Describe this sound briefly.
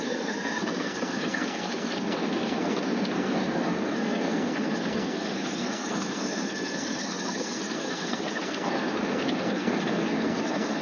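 Motorcycle under way at road speed: the engine runs under heavy wind and tyre noise on the low-mounted microphone, its pitch gliding up briefly a few times with the throttle.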